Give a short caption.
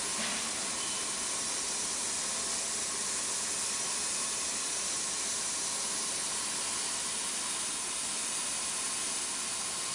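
Steady running noise of a steel-bar straightening and peeling line.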